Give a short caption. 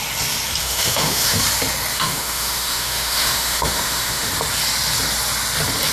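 Meat on the bone and garlic cloves sizzling in oil in a granite-coated pot, stirred with a wooden spoon.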